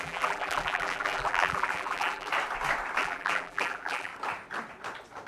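Audience applauding: dense clapping that starts at once, then thins out and fades near the end.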